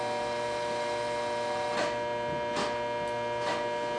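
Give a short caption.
Electric train's onboard electrical equipment humming steadily while it stands still: a continuous electrical hum made of several steady tones, with no wheel or motor noise.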